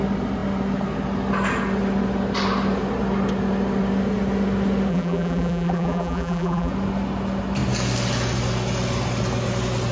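Steady machine hum with a constant low tone that drops to a lower pitch about seven and a half seconds in, when a high hiss also comes up; two short hisses sound about one and a half and two and a half seconds in.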